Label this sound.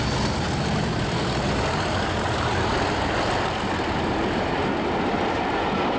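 diesel locomotive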